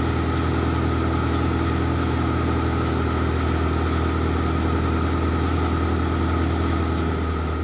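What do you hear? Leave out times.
Al-Ghazi tractor's diesel engine running steadily under load, driving a mustard thresher, with the thresher's drum and blower turning over at a constant speed.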